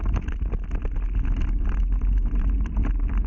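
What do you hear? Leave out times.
Steady rumble of wind buffeting a mountain-bike-mounted camera microphone, with constant rattling clicks as the bike rolls fast over a rough dirt singletrack.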